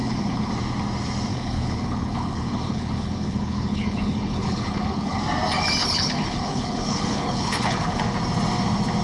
excavator unloads a sand barge
the city, the country & me: june 22, 2015
Workum, Netherlands, 22 June 2015